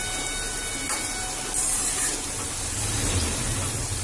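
Potato and cauliflower pakoras sizzling as they deep-fry in hot oil in an aluminium kadhai, stirred with a metal slotted spoon, with one sharp click about a second in.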